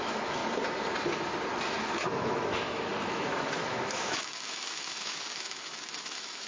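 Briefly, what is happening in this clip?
Automatic handle welding machine at work on a steel LPG cylinder: clattering machine noise with a couple of sharp knocks.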